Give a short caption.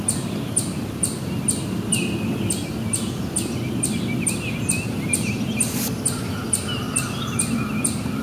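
Outdoor lakeside ambience: birds calling and singing now and then over a steady low background hum.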